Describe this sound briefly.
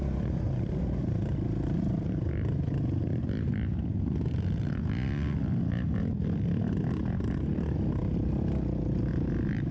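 Dirt bike engine running under throttle while riding a rough dirt trail, with rattles and knocks from the bumpy ground.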